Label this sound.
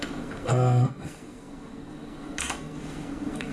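keyboard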